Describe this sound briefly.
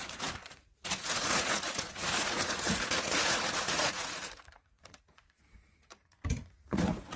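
Tissue paper inside a shoe box crinkling loudly as it is pulled open and crumpled. Softer rustling and a few sharp knocks follow as the cardboard box is handled.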